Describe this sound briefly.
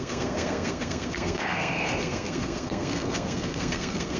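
Close-miked ASMR mouth sounds: a few sparse, sharp wet lip and tongue clicks.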